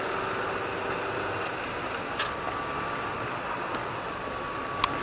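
Loud, steady road and engine noise of a car driving on a snow-covered road, as picked up by a dashcam inside the car. A faint steady tone joins about halfway through.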